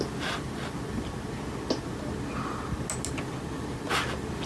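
Two quick, sharp clicks about three seconds in, from clicking a choice on a laptop, over a faint steady room hum, with a few softer taps and rustles around them.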